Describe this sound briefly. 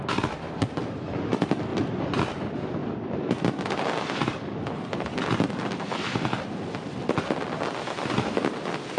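Fireworks display.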